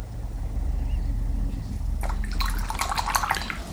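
Paintbrushes being handled: a quick run of small clicks and light rattles starting about two seconds in and lasting about a second and a half, over a faint low room hum.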